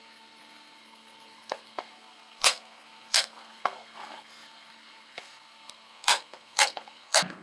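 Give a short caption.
A few sharp knocks of wooden parts set down on a workbench.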